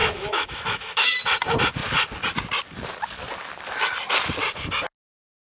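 Adult male Rottweiler panting hard in quick, even breaths, cutting off abruptly about four and a half seconds in.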